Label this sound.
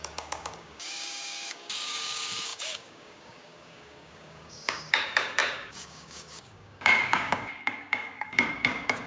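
sander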